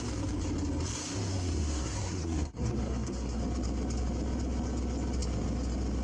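Chevy 350 V8 running with the transmission and clutch removed and a leaky, partly fitted exhaust. It revs and falls back, then settles into a steady idle. It runs without the knocking heard before and sounds good, which points the noise to the clutch side.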